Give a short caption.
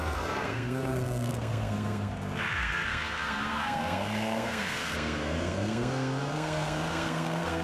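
Historic rally cars' petrol engines revving hard as they pass on a stage, among them a Mk1 Volkswagen Golf, with tyre noise on the road surface. The engine note drops.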